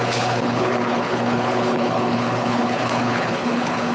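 Steady mechanical hum, with two light clicks, about a third of a second in and again about three seconds in.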